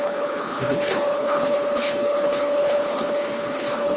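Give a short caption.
A steady machine whine held at one pitch over a hissing background, with scattered light clicks and taps.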